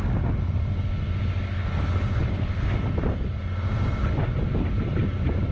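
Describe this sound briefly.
Small wooden fishing boat's motor running steadily under way, with wind buffeting the microphone and water rushing past the hull.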